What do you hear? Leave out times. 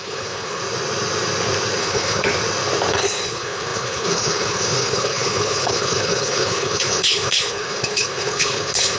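Hammer tapping an RLS12 ball bearing down into the Lister D's heated crankshaft bearing housing.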